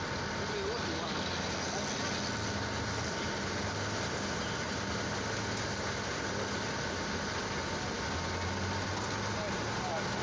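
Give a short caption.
A car engine running amid steady street traffic noise.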